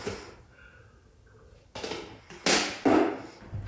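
Off-camera handling and movement noises from a person fetching a water bottle. After a second or so of near quiet come a few short, sharp noises, the two loudest close together in the middle.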